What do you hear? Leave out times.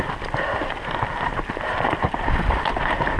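Footsteps on a loose, stony trail with the light rattle and clicks of a mountain bike being pushed uphill.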